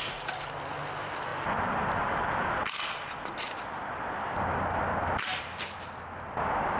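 Hatsan Striker .25-calibre break-barrel spring-piston air rifle firing three times, a sharp crack near the start, about 2.5 s in and about 5.5 s in. Hissing noise swells between the shots.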